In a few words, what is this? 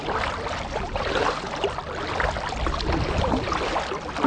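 kayak paddling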